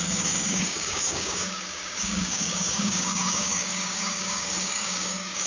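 Small petrol engine running steadily on a test run, driving a grass chopper, with a loud hissing whir over a low hum. It dips briefly about one and a half seconds in.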